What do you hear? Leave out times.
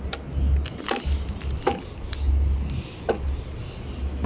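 Canvas-and-leather folding pouch being handled on a wooden table: scattered short clicks and rustles as the leather rim is opened and stretched, over a low rumble that swells and fades.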